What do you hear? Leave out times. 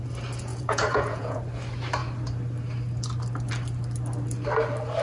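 A serving spoon scooping thick cream sauce from a nonstick pot: scattered scrapes and clinks of the spoon against the pot, with soft wet splats, over a steady low hum.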